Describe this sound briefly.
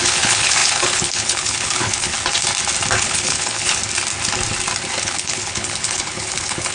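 Takoyaki balls sizzling steadily in oil in a takoyaki pan as they crisp up on the outside, with a few sharp clicks from the metal picks turning and prodding them against the pan.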